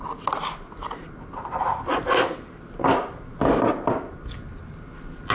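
Handling noises on a tabletop: a sight box and two Holosun reflex sights being set down and slid about, giving several short knocks and rubs.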